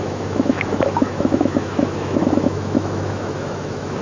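Shallow river water gurgling and sloshing around a hand and a rainbow trout held in the current: a quick run of small splashes in the first three seconds, over the steady rush of the flowing river.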